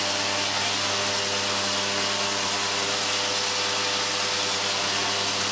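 Steady running noise of an electric shop machine: a loud, even hiss over a constant motor hum, unchanging throughout and cutting off suddenly at the end.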